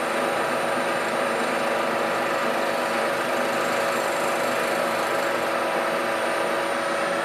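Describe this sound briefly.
Bridgeport vertical milling machine running steadily with a constant tone, its face mill taking a light skim cut across the face of a mild steel plate.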